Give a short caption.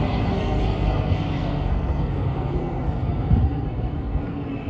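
Heavy lorry diesel engines running as trucks drive along the road.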